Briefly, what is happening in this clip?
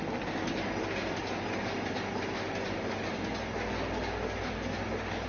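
Solna sheet-fed offset printing press running while printing: a loud, continuous mechanical clatter with a fast, even ticking over a steady motor hum.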